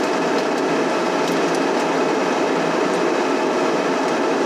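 Steady hum of a running car's heater and engine, heard inside the cabin, with a faint steady tone in it. A few faint clicks of chewing as a sandwich is bitten and eaten.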